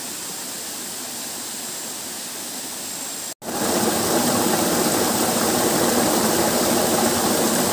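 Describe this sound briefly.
Steady rush of a waterfall and of a stream cascading over boulders.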